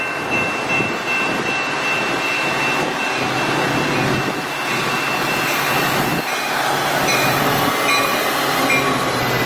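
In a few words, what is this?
train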